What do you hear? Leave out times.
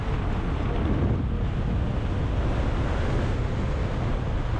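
Wind buffeting a GoPro microphone on a moving bicycle: a loud, steady rushing noise, heaviest in the low end.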